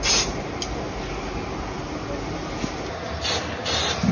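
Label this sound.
spray can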